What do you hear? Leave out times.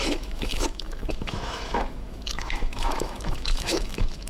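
A person biting and chewing pieces of braised fish held to the mouth, with wet crunching and many short, irregular clicks and crackles, heard close up on a clip-on microphone.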